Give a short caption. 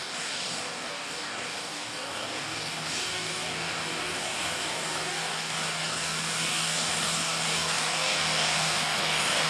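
Farm tractor's diesel engine running hard under load as it drags a pulling sled down the track, holding a steady pitch and growing louder as it comes closer.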